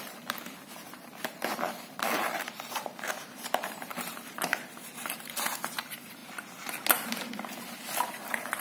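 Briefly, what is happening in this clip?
Plastic wrapping crinkling and rattling as a zippered table tennis bat case is handled.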